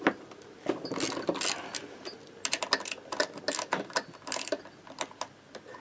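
Small socket ratchet clicking in quick runs as it loosens the crankcase bolts of a moped engine, with some handling clatter of metal on the bench.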